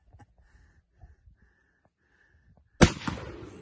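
A single shot from a Model 1895 Chilean Mauser bolt-action rifle in 7mm Mauser, about three seconds in: one sharp crack followed by an echo that dies away over about a second.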